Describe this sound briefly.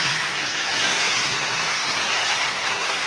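H0 scale model freight train of tank wagons behind a Vectron locomotive rolling along the track: a steady hiss-like rumble of small metal wheels on the rails, with a faint hum underneath.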